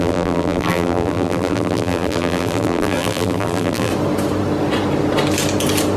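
Hands handling shortbread dough pieces on a plastic sheet and a paper-lined baking tray: a click about half a second in and faint light clicks and rustles near the end, over a steady mechanical hum.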